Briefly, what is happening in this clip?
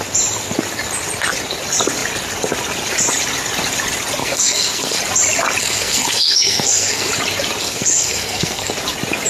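Footsteps on a dirt and leaf-litter woodland trail at a steady walking pace.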